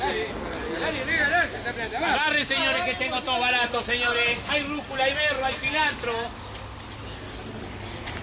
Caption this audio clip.
Market in Montevideo
A short walk in a market place in Montevideo, Uruguay
simple recording device: Samsung Note 10 mic used
not high quality